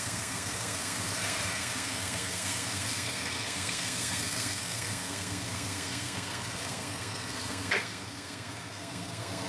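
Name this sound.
cooking pot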